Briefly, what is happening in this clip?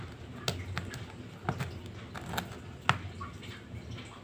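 Small scratches, ticks and rustles of fingers and a small brush working a sand-art card, sweeping loose coloured sand off the sheet.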